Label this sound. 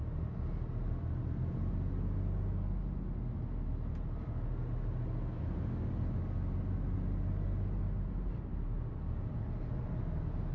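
truck engine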